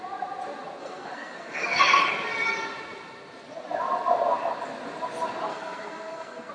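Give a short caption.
Voices calling out across a sports hall.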